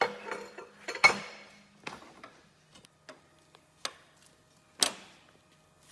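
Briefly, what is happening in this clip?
Metal handling sounds on a steel workbench: welding rods and a steel test plate knocking and clinking as they are moved.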